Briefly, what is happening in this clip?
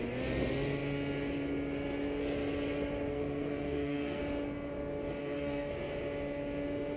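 Distant paramotor engine and propeller droning steadily overhead.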